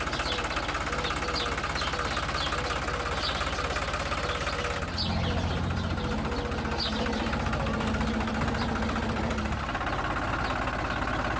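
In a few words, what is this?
birds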